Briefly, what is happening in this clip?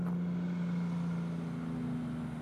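Heavy diesel truck-and-trailer unit hauling a bulk cement tanker, its engine working steadily uphill.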